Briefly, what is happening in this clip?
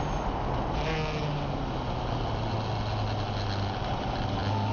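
Open-wheel race car's engine heard from onboard, running at a steady note under heavy wind and road noise.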